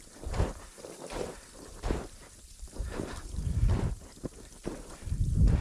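Boots crunching into snow at a walking pace while descending a snowy mountain slope, with wind buffeting the microphone in low rumbling gusts, the strongest near the end.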